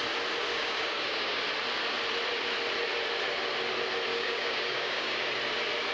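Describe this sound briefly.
Lionel O gauge three-rail model trains running: a steady rolling noise of wheels on track and electric motors, with a faint steady hum.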